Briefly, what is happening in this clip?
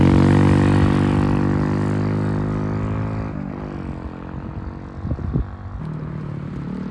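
Small motorcycle engine (AJS Raptor DD50E) running under way.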